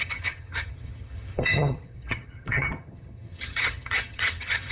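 Hand-twisted salt and pepper mills grinding over food: fast runs of dry crunching clicks from the grinding mechanism. There is one louder knock about one and a half seconds in.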